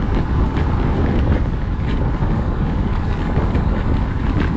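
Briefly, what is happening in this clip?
Riding on a road bike.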